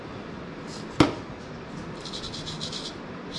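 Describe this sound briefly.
Sandpaper hissing against the inside of a turned wooden bowl spinning on a wood lathe.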